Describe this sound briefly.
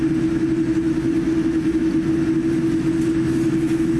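Cabin noise of a Boeing 787-9 airliner taxiing: a steady low hum over a constant rumble.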